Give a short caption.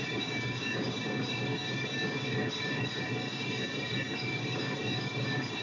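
Large brass hanging temple bell rung continuously by hand, its strokes running together into a steady, unbroken metallic ringing.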